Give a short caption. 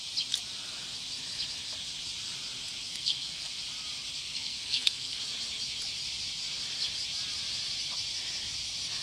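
Steady high-pitched insect chorus of a summer day, with a dozen or so brief sharp ticks scattered through it.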